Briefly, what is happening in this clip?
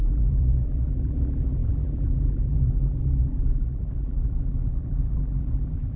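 Low, steady rumble of a car being driven slowly, heard from the car carrying the camera.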